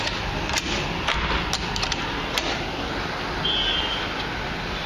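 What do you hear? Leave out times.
Steady rushing background noise.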